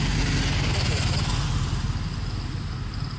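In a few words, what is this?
motor vehicle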